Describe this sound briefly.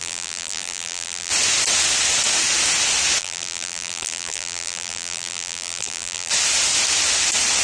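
Heavy rain pouring down steadily with a hiss, broken by scattered sharp ticks at irregular intervals.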